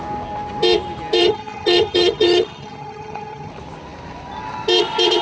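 Vehicle horn honking in short toots: five beeps about a second in, the last three close together, then a pause and three more quick beeps near the end.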